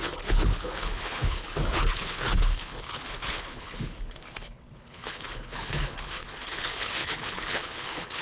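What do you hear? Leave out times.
Brown packing paper being crumpled and pulled out of a cardboard shipping box, with continuous crinkling and rustling throughout.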